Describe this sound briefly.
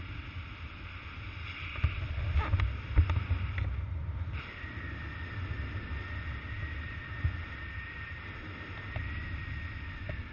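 Wind rushing over a helmet-mounted camera's microphone during a parachute descent, a steady low buffeting with a few short knocks.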